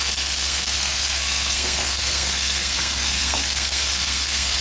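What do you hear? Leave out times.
Stuffed kantola (spiny gourd) halves shallow-frying in oil in a pan over a medium flame: a steady, even sizzle.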